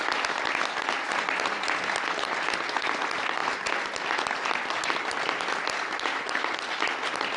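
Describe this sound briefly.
Audience applause.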